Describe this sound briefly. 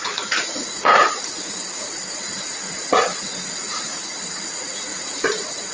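Scattered clinks and knocks of a stainless steel Thermomix bowl and its spatula as thick brownie batter is poured and scraped out into a silicone mould.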